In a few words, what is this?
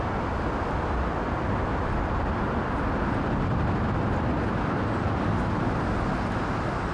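ambient noise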